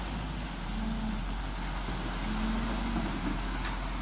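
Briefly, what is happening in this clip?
Heavy diesel engines of a dump truck and a wheel loader running loud and steady while the truck tips its load of soil.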